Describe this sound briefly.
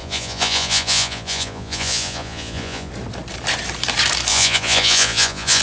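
Paper rustling and crinkling as the scrapbook-paper and paper-bag pages of a handmade junk journal are turned and handled.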